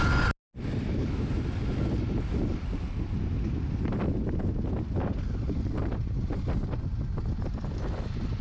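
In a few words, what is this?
motorcycle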